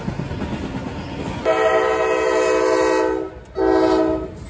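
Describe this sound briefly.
Freight train rolling past on the rails.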